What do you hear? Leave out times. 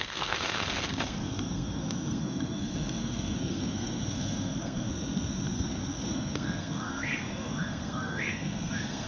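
Plastic zip bag of cornmeal breading shaken in four loud bursts of crinkling and rustling to coat catfish pieces.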